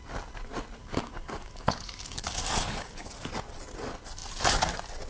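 Shaved ice being chewed close to the microphone: a dense run of soft, crackling crunches, with a louder crunch near the end.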